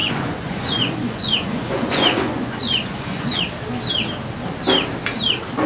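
A chick peeping over and over, each peep a short high note that slides downward, about one or two a second. Soft rustling of fabric being handled comes and goes.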